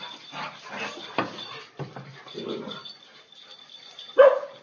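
Several dogs playing rough together, with scattered soft sounds, then one loud bark near the end.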